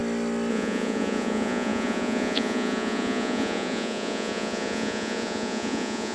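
Battery-powered Aquarobo 919 diving hookah compressor running with a steady hum, pumping air to pressurize its breathing hose. A higher tone in the hum grows stronger about halfway through.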